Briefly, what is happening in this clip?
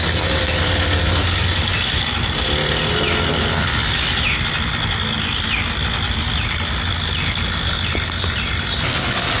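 Echo SRM-230 two-stroke gas string trimmer running while cutting grass, its engine pitch shifting several times as the throttle is worked.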